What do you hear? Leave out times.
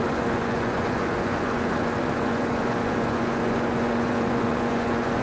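Sig Senior RC model airplane's motor and propeller running steadily at cruise power, heard from the onboard camera with wind rushing past.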